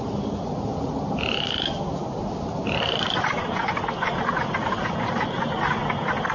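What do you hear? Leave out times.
Chorus frogs calling.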